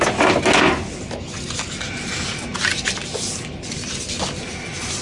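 Two short scraping strokes of a scoring stylus drawn along cardstock on a scoring board, about a second apart, followed by faint paper handling.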